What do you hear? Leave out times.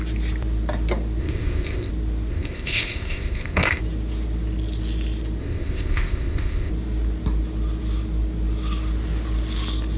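Sequins and glitter being shaken and tipped out of small boxes and a cupcake cup onto slime: scattered light ticks and clicks and short rustling spells, over a steady low hum.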